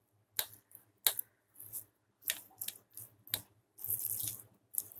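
Soft wet squelching and irregular smacks of a bare hand rubbing thick spice marinade into a raw water hen carcass on a plate.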